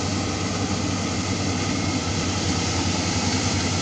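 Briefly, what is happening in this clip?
Rice combine harvester running steadily as it harvests, a constant low engine hum with an even mechanical hiss over it.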